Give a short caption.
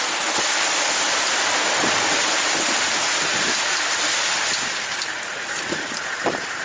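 Open-topped safari vehicle driving along a rough dirt track.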